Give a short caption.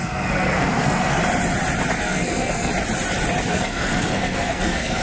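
A JR West 221 series electric multiple unit running past on the rails.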